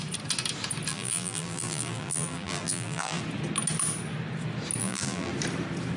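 Irregular sharp metal clicks and clinks of a 5/8 spark plug socket on an extension being fitted and turned in the plug wells to remove the spark plugs, with one brief ringing clink about three and a half seconds in. A steady low hum runs underneath.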